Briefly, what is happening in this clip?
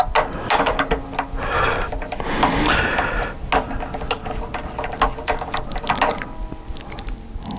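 Light, irregular clicks and rattles of guitar strings being wrapped around the tuning posts of a small three-quarter-size Stagg acoustic guitar and turned with a string winder, with strings ringing faintly now and then.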